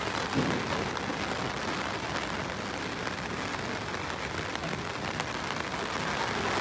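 Heavy rain falling steadily, an even hiss with many scattered patters of drops.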